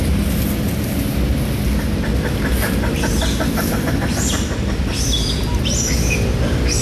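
Bird calls over a steady low rumble: a quick run of clucks, about eight a second, then several short high chirps, the last one falling in pitch near the end.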